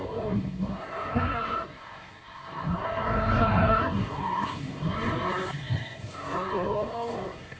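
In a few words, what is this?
cow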